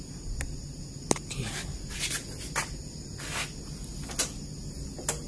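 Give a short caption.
Handling noise: scattered light clicks and short rustles over a faint steady hum, as loose meter wires and connectors are handled.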